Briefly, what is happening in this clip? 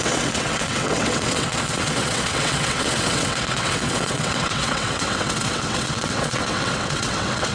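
Stick-welding arc crackling steadily as an 8010 electrode runs a hot pass on steel pipe.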